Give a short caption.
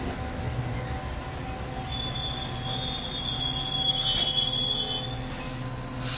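Metra bi-level diesel commuter train rumbling along the platform and braking to a stop.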